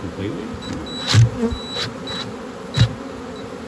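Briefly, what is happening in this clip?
Honey bees buzzing steadily around an open hive full of brood comb. Over the buzz come several sharp clicks and knocks from a cordless drill working at a screw in the wooden frame.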